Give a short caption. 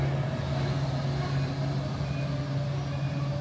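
Electric commuter train moving through the station: a steady low hum.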